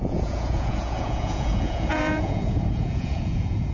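Rail inspection car running past along the track with a steady low rumble, and one short horn blast about halfway through.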